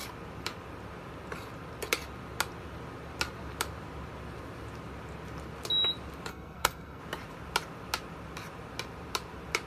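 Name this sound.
spoon and pan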